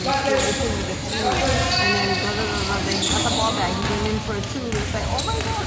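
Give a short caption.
A basketball being dribbled on an indoor gym court, with repeated low thuds, under the talk and calls of players and spectators.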